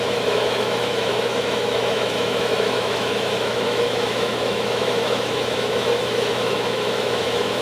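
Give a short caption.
Dayton horizontal bandsaw running steadily through a cut, its blade fully engaged in the part and feeding down slowly, with a constant motor hum beneath the cutting noise.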